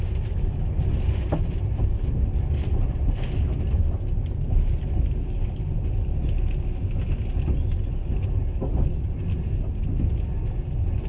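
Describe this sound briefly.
Passenger train carriage running at speed, heard from inside: a steady low rumble with a constant hum and scattered short clicks and rattles.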